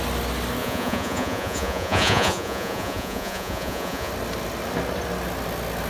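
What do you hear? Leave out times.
Old Caterpillar hydraulic excavator's diesel engine running steadily as it digs, its hum rising and falling with the hydraulic load. A few sharp metallic knocks from the bucket and boom.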